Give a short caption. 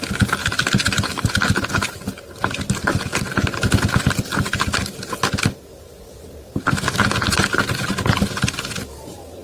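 Slime being mixed in a plastic tub as borax activator is worked into the glue: a quick, dense run of sticky clicks and crackles.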